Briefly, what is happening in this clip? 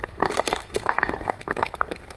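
Clear plastic packaging crinkling and crackling as a French bulldog puppy noses into it and pushes it about with its head.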